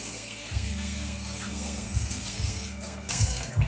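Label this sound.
water tap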